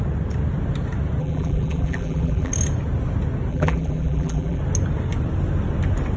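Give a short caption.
Hand tools working on a partly assembled Aprilia RSV4 engine: scattered metal clicks and taps as a T-handle tool and a socket are fitted and turned.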